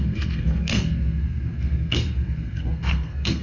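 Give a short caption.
Scattered clicks, scrapes and rustles of hands fitting accessories to an airsoft rifle, connecting and routing the tactical light's pressure-switch cable, over a steady low hum.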